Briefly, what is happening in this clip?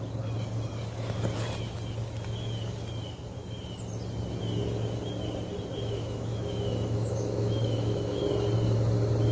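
Outdoor woodland-edge ambience.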